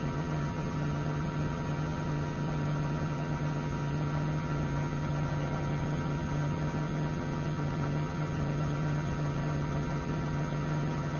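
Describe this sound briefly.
Steady electrical mains hum with a buzzy stack of overtones, unchanging in pitch and loudness throughout.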